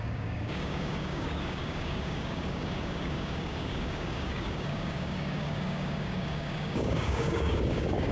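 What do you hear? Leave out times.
Motorcycle engines running at cruising speed, a steady drone over road and wind noise.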